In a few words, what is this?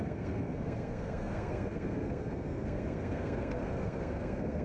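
snowmobile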